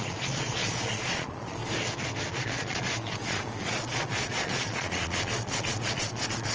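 A cloth scrubbing back and forth over an etched copper circuit board, rubbing off the toner resist in quick, regular strokes that stop abruptly near the end.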